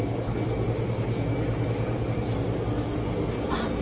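Steady low mechanical hum and rumble of background machinery among rows of running aquarium tanks.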